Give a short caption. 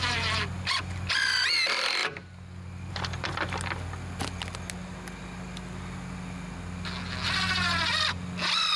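Sawmill engine running steadily at idle.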